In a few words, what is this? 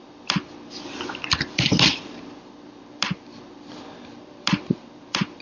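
computer mouse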